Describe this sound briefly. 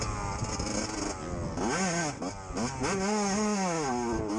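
Yamaha YZ125 single-cylinder 125cc two-stroke engine under riding load, its pitch rising and falling sharply several times as the throttle is opened and closed over the dirt track.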